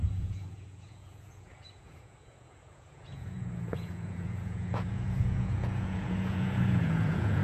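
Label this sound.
outdoor ambience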